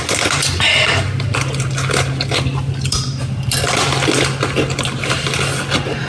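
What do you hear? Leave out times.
Close crinkling and rustling with scattered light clicks and taps, in a few bursts, as snack packaging and food are handled.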